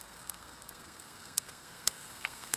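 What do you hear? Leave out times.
Firewood burning in a campfire, crackling with irregular sharp pops over a soft steady hiss.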